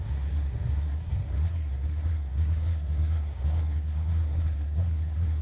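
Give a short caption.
Chevrolet 604 crate small-block V8 in a dirt late model running steadily with an even, deep rumble, heard from inside the cockpit.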